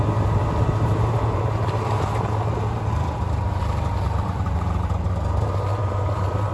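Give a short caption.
Snowmobile engine running steadily under way.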